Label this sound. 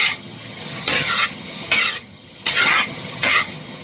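stirring spoon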